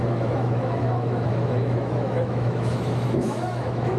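Roller coaster station ambience: a steady low hum with indistinct chatter, then about three seconds in a hiss of compressed air in two short bursts from the coaster's pneumatic system.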